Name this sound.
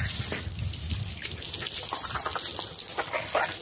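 pressure washer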